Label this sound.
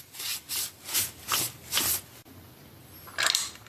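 rag wiping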